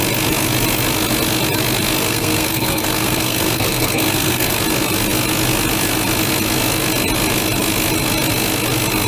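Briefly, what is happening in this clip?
A small liquid-circulation pump and an ultrasonic cleaning bath run together, giving a steady hum with a hiss over it as water circulates through the tank.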